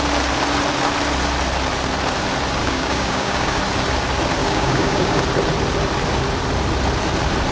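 Rain falling on the boat and the marina, a dense, even hiss. It cuts off abruptly just before the end.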